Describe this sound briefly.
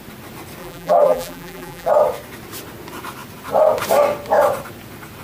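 Extra-fine nib of a Pilot fountain pen scratching faintly across an index card as words are written, the nib laying down ink without skipping. Seven short, soft voice-like sounds are spaced through the writing and are the loudest thing heard.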